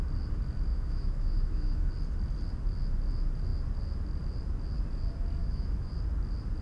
Punto Franco Vecchio, Trieste, Italy - not so quiet night
early september night sounds in old Trieste free port, crickets, bats ...